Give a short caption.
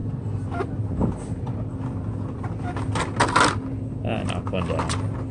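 Hot Wheels blister-card packages being handled on store pegs: scattered light clicks and knocks of card and plastic.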